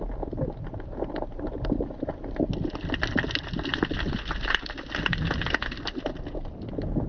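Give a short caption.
Water noise heard through a submerged camera: a low, muffled rumble of moving water with scattered crackles and clicks.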